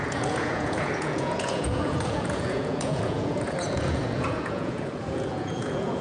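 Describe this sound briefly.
Table tennis balls clicking irregularly off bats and tables at several tables playing at once, over indistinct chatter of voices.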